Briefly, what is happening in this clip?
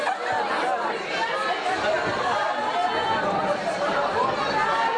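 Crowd chatter: many young people talking at once around dinner tables in a large hall, a steady babble of overlapping voices with no single voice standing out.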